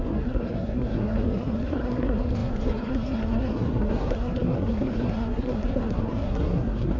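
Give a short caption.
Steady wind rushing over the camera microphone together with mountain bike tyres rolling over a dirt-and-gravel trail, an unbroken loud rumble with no letup.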